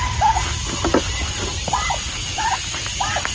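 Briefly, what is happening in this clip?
Domestic turkeys calling from inside a pen: short separate calls.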